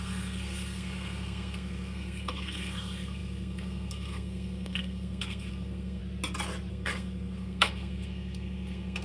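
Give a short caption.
A metal spoon clinks and scrapes against a steel kadhai as fish pieces are stirred into frying masala, with a light sizzle.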